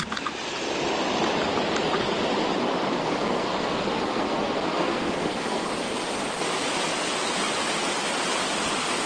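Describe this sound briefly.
Fast mountain creek rushing steadily over rocks in small rapids.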